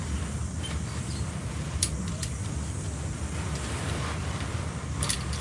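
Camping gear being handled: a few sharp clicks, one about one and a half seconds in and a quick cluster near the end, over a steady low rumble.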